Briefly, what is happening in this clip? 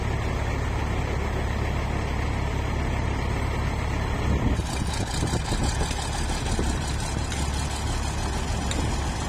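Old crawler tractor's engine running steadily as the machine drives over dirt on its steel tracks.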